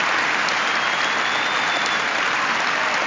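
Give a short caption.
Large audience applauding, a dense, even clapping that holds steady throughout.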